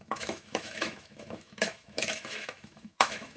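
Metal spoon knocking and scraping against a mixing bowl as potato wedges are tossed in melted beef dripping, with irregular clinks a few times a second.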